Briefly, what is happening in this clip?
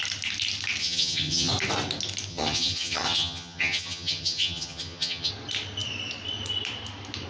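Curry leaves frying in hot oil in a metal kadai.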